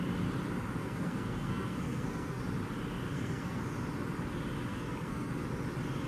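Steady low rumble of background noise, with no speech.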